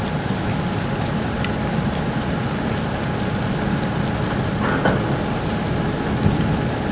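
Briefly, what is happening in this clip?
Steady hiss of rain over the low hum and faint steady whine of a car ferry's machinery as it comes alongside the quay.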